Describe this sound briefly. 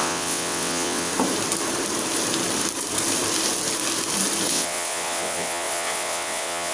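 Shredded cabbage and chopped green beans sizzling as they stir-fry in oil in a nonstick frying pan, stirred with a spatula.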